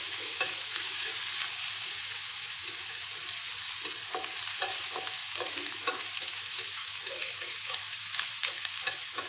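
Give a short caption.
Chopped onion and browned garlic sizzling in hot oil in a stainless steel frying pan, stirred with a metal utensil that scrapes and clicks against the pan.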